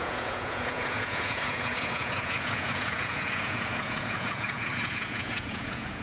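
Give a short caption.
Freight train passing close by.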